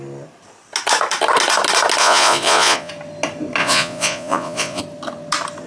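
Ice cubes clattering into a glass jar of chocolate milk in a quick dense run of clicks, followed by a metal spoon clinking now and then against the ice and glass as the drink is stirred.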